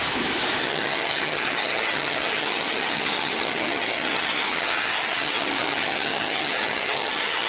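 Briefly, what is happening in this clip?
Several radio-controlled cars racing on a dirt track, making a steady, high-pitched whirring of motors and tyres.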